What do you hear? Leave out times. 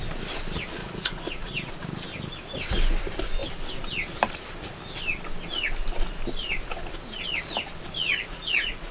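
Chicks peeping over and over, each peep short, high and falling in pitch.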